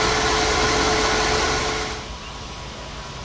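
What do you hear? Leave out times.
An engine running steadily with a low hum.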